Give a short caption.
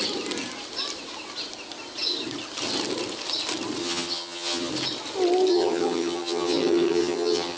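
Near quiet: faint crackling rustle of dry nest grass close to the microphone, with a few faint, distant bird chirps.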